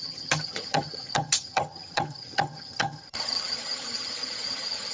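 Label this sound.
spoon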